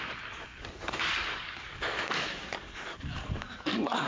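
A few sharp knocks and dull thuds with a breathy rushing noise in between, from a baseball fielding-and-throwing drill on turf.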